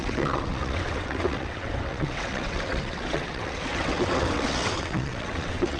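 Wind buffeting the microphone over waves splashing around a kayak in rough sea, a steady low rumble and rush of water that swells briefly about four seconds in.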